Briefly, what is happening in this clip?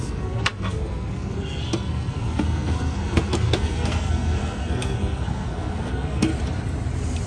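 Steady low rumble of road traffic and engines, with scattered sharp clinks of a steel ladle against a steel pot, bowl and plates as paya is served.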